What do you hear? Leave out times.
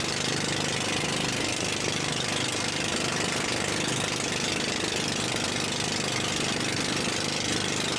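Engine of a motorized bangka outrigger boat running steadily at cruising speed, with an even hiss over it.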